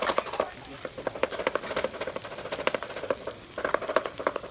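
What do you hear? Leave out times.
Shallots and garlic cloves frying in oil in an aluminium wok, stirred with a spatula that scrapes and clicks against the pan in bursts over a steady sizzle.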